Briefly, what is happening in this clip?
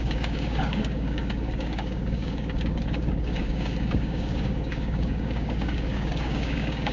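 Motorized fishing boat's engine running steadily at sea, with wind rumbling on the microphone and water noise.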